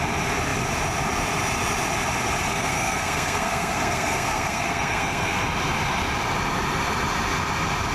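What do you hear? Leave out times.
F/A-18 jet engines running at high power, a loud steady roar.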